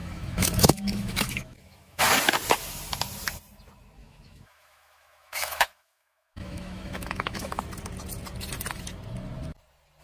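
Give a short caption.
A car tyre rolling over and crushing small objects, one after another, in short spliced clips: bursts of cracking and crunching with abrupt silent gaps between them.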